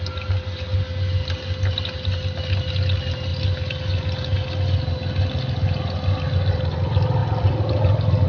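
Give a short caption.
A 12-volt DC submersible water pump running with a steady hum, pushing water up a hose.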